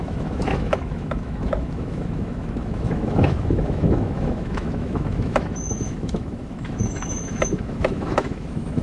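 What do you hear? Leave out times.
Car driving slowly over a rough, rocky dirt track: a low engine hum and the rumble of tyres on dirt, with many scattered knocks and rattles and a few short high squeaks as the car and its towed trailer jolt over the bumps.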